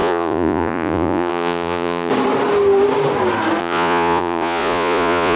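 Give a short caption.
Cadillac CTS-V's V8 revving high and held near the top of its range while the car drifts, its rear tyres squealing and spinning.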